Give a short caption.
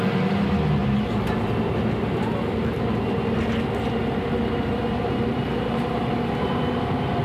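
Inside a Mercedes-Benz O345 Conecto city bus under way: the diesel engine and Voith automatic drivetrain run steadily with a deep drone and higher whining tones.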